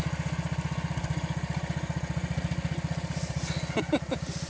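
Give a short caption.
Karakat's engine running steadily under throttle, with an even, fast, low throb.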